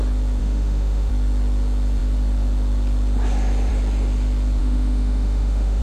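Steady low electrical mains hum, a constant drone with its overtones running unchanged. A brief soft burst of noise comes about halfway through.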